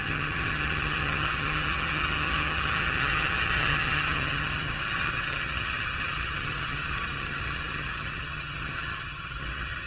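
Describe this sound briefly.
Snowmobile engine running while riding, with wind rushing past.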